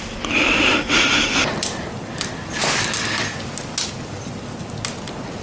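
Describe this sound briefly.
Soft splashing of water in a washbasin, in two short stretches, with scattered small clicks and knocks.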